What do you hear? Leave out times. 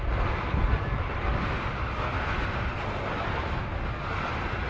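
A freight train of tank cars rolling past: a steady low rumble of steel wheels on the rails.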